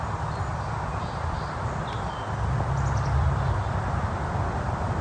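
Wind rumbling on the microphone outdoors, with a few faint bird chirps.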